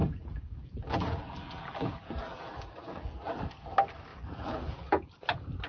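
Sinking gillnet being hauled aboard a small wooden fishing boat: irregular knocks and rustles of net and fish against the hull over a low rumble of wind and water.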